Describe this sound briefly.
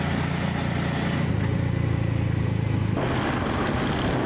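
Auto-rickshaw engine running with road noise during the ride, a steady low hum.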